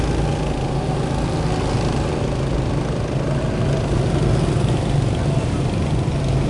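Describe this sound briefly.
Several go-kart engines running as the karts lap the track, a steady drone with one kart passing close by.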